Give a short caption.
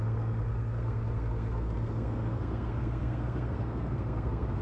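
Snowmobile engine running under way, a steady low drone whose pitch shifts in small steps as the throttle changes.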